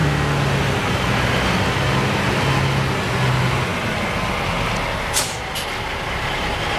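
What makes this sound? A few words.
truck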